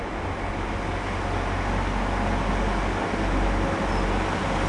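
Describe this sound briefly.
Arriva Trains Wales Class 175 diesel multiple unit running past, its diesel engines humming under the rumble of wheels on the rails.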